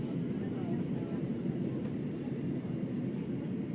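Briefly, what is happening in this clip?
Steady cabin noise of an Airbus A320 airliner in descent: an even, deep rush of airflow and jet engine noise heard from inside the passenger cabin.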